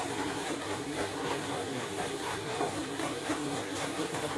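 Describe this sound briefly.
Candy front-loading washing machine spinning a load of bathrobes.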